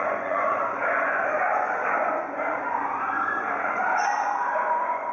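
Dogs whining and howling, a continuous wavering sound.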